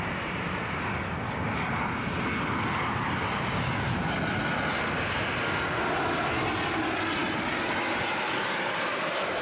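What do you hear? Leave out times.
Cessna Citation XLS+ business jet on final approach and landing, its twin Pratt & Whitney Canada PW545C turbofans giving a steady jet rush and hiss.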